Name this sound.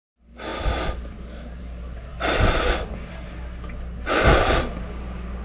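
breathing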